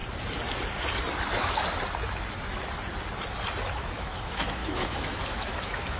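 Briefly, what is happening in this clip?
Sea water sloshing and splashing with wind rumbling on the microphone.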